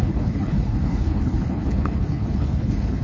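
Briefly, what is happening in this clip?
Airbus A319 cabin noise heard from a passenger seat: a steady low rumble of the engines and airflow.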